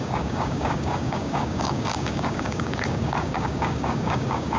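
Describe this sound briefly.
Lop-eared pet rabbit chewing a green vegetable stalk held out to it: a fast, faint run of crunching bites with a few louder ones.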